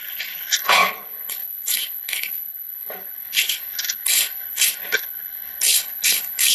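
Ratchet wrench clicking in short, uneven strokes as a 10 mm battery terminal bolt is tightened down, with one louder metallic knock about half a second in. A faint steady high whine sounds underneath.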